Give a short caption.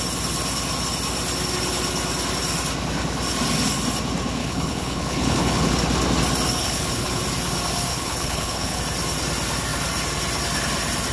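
Homemade band sawmill running.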